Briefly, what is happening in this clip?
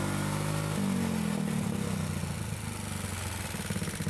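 Big-bore GY6 four-stroke single-cylinder scooter engine (61 mm kit, A9 camshaft, free-flow exhaust) running on a stand and revved.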